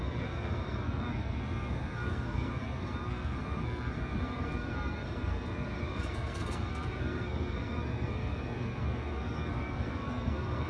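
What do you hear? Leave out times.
KTX high-speed train at the platform giving a steady hum with several constant high whining tones.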